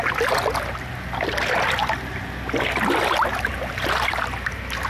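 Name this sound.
wading footsteps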